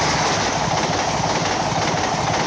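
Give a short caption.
A High Speed Train (InterCity 125) with Class 43 diesel power cars passing through the station at speed.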